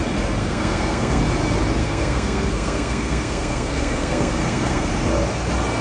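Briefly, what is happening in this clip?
Hand-held electric rotary polisher running steadily as its pad works over a car's painted body panel.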